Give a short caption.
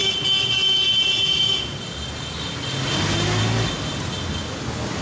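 Street traffic at an intersection.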